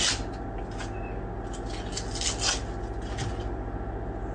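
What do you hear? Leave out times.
A yellow onion being trimmed with a knife and peeled by hand: short crackly bursts as the blade cuts through the onion and its dry papery skin and the skin is torn off.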